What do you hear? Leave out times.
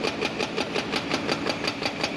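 Liebherr 954 high-reach demolition excavator working its jaw on a concrete building frame: engine and hydraulics running with a fast, regular pulsing.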